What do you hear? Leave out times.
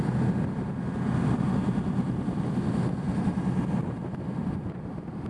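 A boat's engine running steadily, a low pulsing hum.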